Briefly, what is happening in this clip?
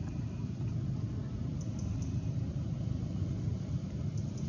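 Steady low rumble of motorbike traffic on the road behind, with a few faint, short high clicks.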